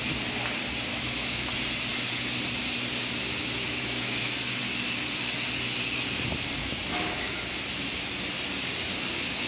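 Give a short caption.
Steady drone of factory machinery: motors and air blowers running with a constant low hum and a hiss over it, and a few faint knocks.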